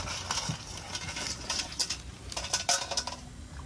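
A short animal cry falling in pitch, followed by rustling and clicking. A sharp knock about two and a half seconds in is the loudest sound.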